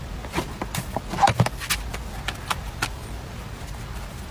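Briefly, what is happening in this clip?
Irregular clusters of light clicks, taps and knocks from handling a dip-style electric crepe maker and peeling thin crepe wrappers onto a wooden board.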